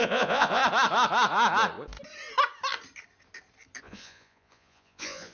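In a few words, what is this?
laughter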